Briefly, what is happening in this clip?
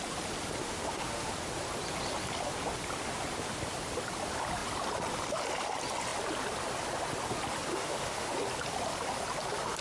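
Small waves lapping and trickling among shoreline rocks: a faint, steady wash of water.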